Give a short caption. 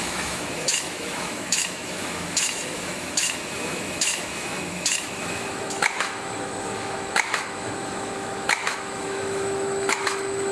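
Polythene bag-making and film-handling machinery running.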